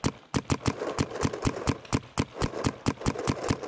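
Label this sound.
paintball marker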